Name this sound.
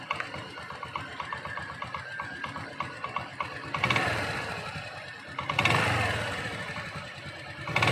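motorcycle engine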